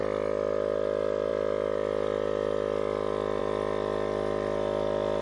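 Tower Top M2 12-volt portable tire inflator running with a steady hum, pumping air into a car tire toward its 43 psi set point.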